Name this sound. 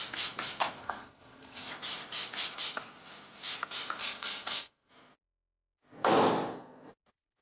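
spray bottle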